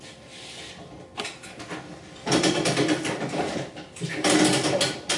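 Vinyl siding panel being handled on a metal saw table, the plastic rattling, flexing and scraping in irregular bursts that start about two and a half seconds in.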